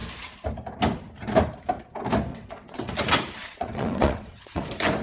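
Refrigerator door and plastic parts being handled: an irregular series of knocks and clatters, several a few seconds apart.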